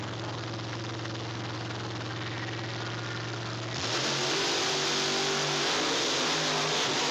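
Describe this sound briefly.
Two monster trucks' supercharged V8 engines idling with a steady low hum.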